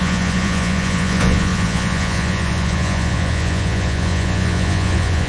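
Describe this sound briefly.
1997 Mitsubishi Minicab truck's small three-cylinder engine running steadily, heard from beneath the truck with a broad rushing noise over the engine hum.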